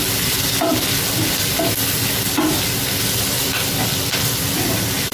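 A spatula stirring ivy gourd and onion in mustard oil in a white-coated frying pan: a low, steady sizzle with a few sharp scrapes and taps of the spatula against the pan at irregular moments.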